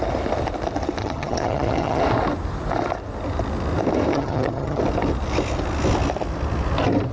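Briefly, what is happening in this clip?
Axial SCX10 II 1/10-scale RC crawler working its way over tree bark: its electric motor and geared drivetrain whir in stop-start bursts while the tyres scrape and grip on the wood. Frequent sharp clicks and knocks come from the wheels and chassis hitting the stump.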